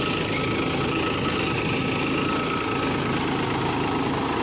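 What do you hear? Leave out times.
Farmtrac Champion 41 tractor's diesel engine running under load while pulling a heavy-duty cultivator, its pitch wavering.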